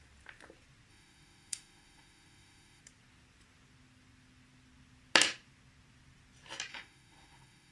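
Cut pieces of Mamba fruit chew handled and set down on a wooden cutting board. There is a faint click near two seconds in, one sharp tap about five and a half seconds in, a short scuffle just before seven seconds, and a faint tick near the end.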